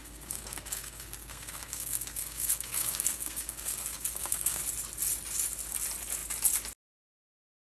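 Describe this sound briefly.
Ball garland rattling and clicking as it is wound around an artificial tree.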